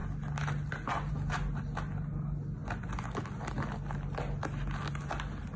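A kitten biting, clawing and kicking at a fabric slipper on a tile floor: irregular small clicks, scratches and rustles. A low steady hum runs underneath.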